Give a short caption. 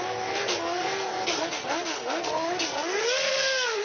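1993 Formula 1 cars' 3.5-litre naturally aspirated engines at high revs, the pitch going up and down through gear changes.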